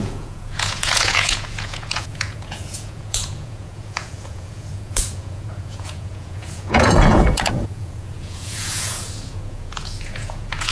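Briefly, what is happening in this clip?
Paper towel and a clear plastic zip-top bag being handled: crinkling and rustling in bursts.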